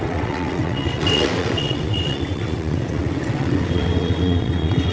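Steady low engine rumble with an even pulse, with thin high tones over it about a second in and again near the end.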